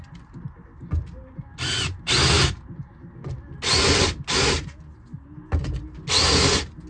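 Bosch cordless drill-driver running in five short bursts, each under a second, some with a brief rising whine, as it drives bolts into a steel fixture.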